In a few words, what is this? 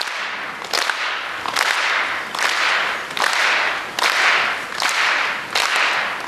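finger snap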